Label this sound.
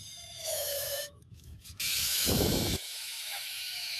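rotary tool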